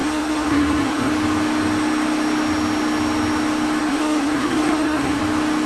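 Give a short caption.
A bench fan running steadily: an even hiss with a constant hum, and a faint low rumble that comes and goes.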